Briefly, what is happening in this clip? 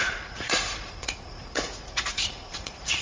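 Pickleball rally.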